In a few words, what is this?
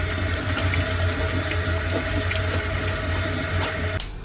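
water tap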